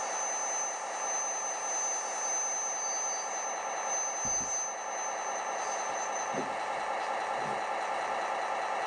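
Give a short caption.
Simulated diesel truck engine from the RC Mack dump truck's sound module.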